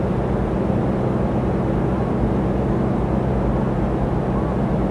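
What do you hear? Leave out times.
Bank of air-conditioning outdoor units running inside an aluminium louvred rooftop enclosure: a loud, steady low hum made of several held low tones over a rushing of fan air. The uploader hears it as low-frequency noise pollution, suspecting resonance in the aluminium enclosure.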